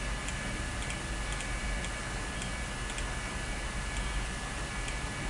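Computer mouse clicking a few times at irregular intervals over a steady low electrical hum and hiss.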